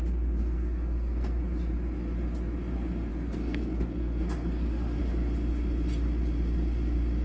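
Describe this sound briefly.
Cabin noise inside a Taiwan Railways EMU3000 electric train: a loud, steady low rumble as the train moves slowly along the station platform.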